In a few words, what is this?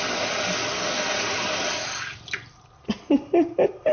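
water tap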